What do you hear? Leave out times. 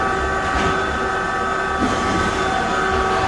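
Glasgow Subway train standing at the platform, its electrical equipment giving off a steady whine of several tones over a low rumble, with a couple of faint clicks.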